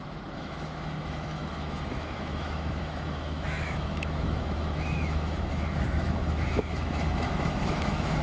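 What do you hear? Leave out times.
Diesel locomotive hauling a passenger train, its engine's low steady drone growing louder as it approaches and passes.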